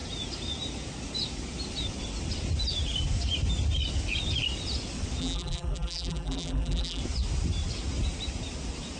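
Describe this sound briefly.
A flock of scaly-breasted munias chattering: many short, high chirps overlapping throughout, with a low rumble underneath.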